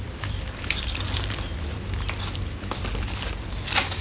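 Newspaper wrapping and plastic strapping handled while unwrapping a potted plant: scattered light rustles and clicks, with a louder burst of paper rustling about four seconds in, over a steady low hum.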